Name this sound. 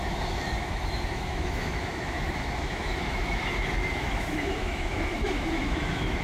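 rumble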